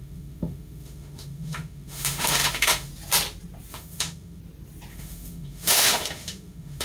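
Clear plastic bag of preserved sheet moss crinkling as a hand reaches into it: short rustles about two and three seconds in, and a louder crinkle about five and a half seconds in.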